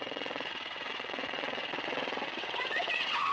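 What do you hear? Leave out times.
Motorcycle engine running with a rapid, even exhaust beat as the bike rides up the road.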